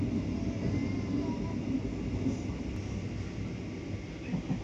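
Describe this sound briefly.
Passenger train running along the track, heard from inside a coach: a steady low running noise of wheels on rails.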